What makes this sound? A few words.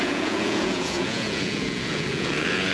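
motorcycle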